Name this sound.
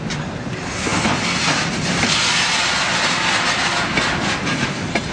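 railroad car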